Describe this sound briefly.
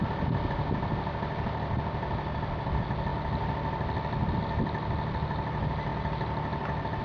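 Steady hum of an idling engine: a constant high tone over a low drone, with small low knocks now and then.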